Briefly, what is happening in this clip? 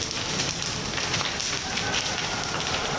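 Wooden houses fully ablaze, the fire burning loudly with dense, continuous crackling and popping.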